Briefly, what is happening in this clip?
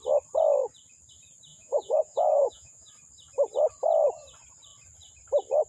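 Spotted dove cooing: short, low, hollow notes in repeated groups of two to four, separated by brief pauses.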